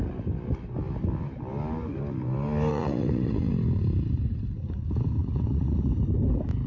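Dirt bike engines running, one revving with its pitch climbing to a peak about two and a half seconds in and then falling away.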